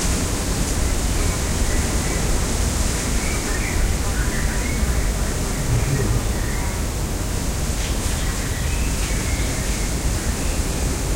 230503 2414-2 FR ChurchBell
Church bell ringing two time in a very calm village, take 2 (binaural, please use headset for 3D effects).
I recorded this church bell at 2PM, during a very calm afternoon, in the old village of Peillon (South-East of France).
First, one can hear some wind in the cobbled street, a distant blackbird, and a fly buzzing. Then, at 0’58’’, the bell will ring two times.
Recorded in May 2023 with an Olympus LS-P4 and Ohrwurm 3D binaural microphones.
Fade in/out and high pass filter at 60Hz -6dB/oct applied in Audacity.
(If you want to use this sound as a mono audio file, you may have to delete one channel to avoid phase issues).
buzzing, fly, field-recording, breeze, blackbird, isolated, 2-o-clock, France, quiet, atmosphere, binaural, soundscape, silent, 2PM, Peillon, buzz, bell, calm, birds, wind, desolated, church-bell, flies, ambience, village